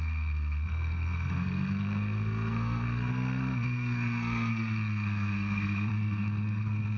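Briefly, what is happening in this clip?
190cc pit bike's single-cylinder four-stroke engine revving up and down as it is ridden hard around the track. The pitch swells and falls repeatedly.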